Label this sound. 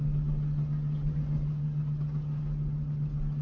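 truck engine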